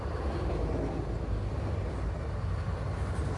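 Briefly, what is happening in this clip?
Freight train of autorack cars rolling past close by: a steady rumble and clatter of steel wheels on the rails, with a few sharp clanks from the cars.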